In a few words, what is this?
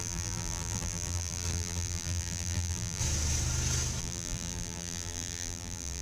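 freight train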